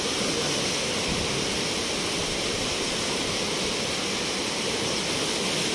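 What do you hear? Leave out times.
Muddy floodwater rushing and churning in a swollen river, a loud, steady noise of fast-moving water.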